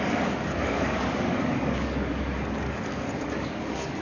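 Pigeons cooing over a steady low outdoor rumble.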